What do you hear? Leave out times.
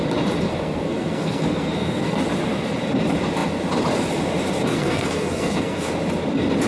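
KiHa 40 diesel railcar heard from inside the passenger cabin: its diesel engine runs under power and grows louder.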